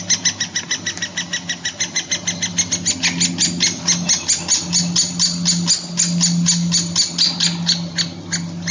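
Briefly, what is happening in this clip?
Great spotted woodpecker nestlings begging from inside the nest hole.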